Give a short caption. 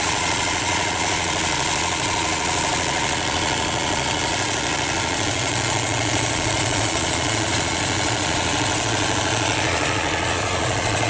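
Sand-dredging barge's engine running steadily, driving the pump that sucks up and discharges sand slurry.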